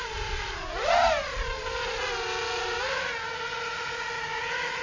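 Racing quadcopter's brushless motors and propellers whining in a hover, with a short rise in pitch about a second in, then stopping suddenly near the end. The pilot takes the sound for oscillation from the P gain.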